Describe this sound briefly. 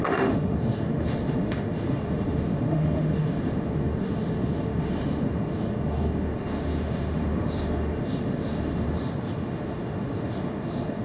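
Scattered sharp clinks and knocks of cooking utensils and dishes, about eight in all, the loudest coming as two quick pairs.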